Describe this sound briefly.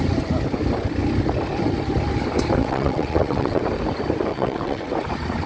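Small motorcycle's engine running at low speed over a rough, stony dirt road, with the bike clattering and rattling over the bumps.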